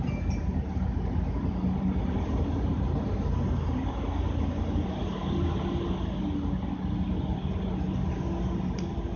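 Scania K310UD double-decker bus's diesel engine running, a steady low drone.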